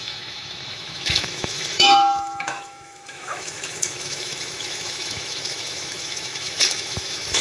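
Spiced masala sizzling in a large metal pot as cooked mutton pieces are spooned in. A steel spoon strikes the pot once, about one and a half seconds in, with a loud ringing clang.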